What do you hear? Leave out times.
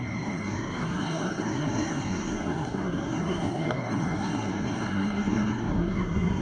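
Panavia Tornado GR4's twin RB199 turbofan engines running at taxi power: a steady jet whine with high whistling tones, growing gradually louder as the jet nears.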